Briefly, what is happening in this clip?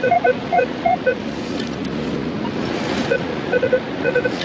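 Metal detector sounding rapid short target beeps, mostly one low tone with some higher-pitched ones, over a buried spill of coins.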